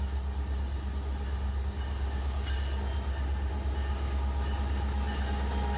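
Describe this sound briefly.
Union Pacific freight train's diesel locomotives approaching and passing, with a steady low engine drone growing gradually louder.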